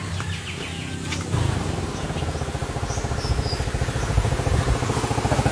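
Motor scooter engine running with a fast, even pulse. It comes in suddenly about one and a half seconds in and grows steadily louder.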